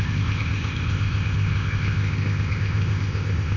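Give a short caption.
Motorboat engines running steadily as wooden river boats pass.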